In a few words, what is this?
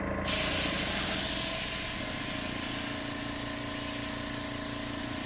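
airbrush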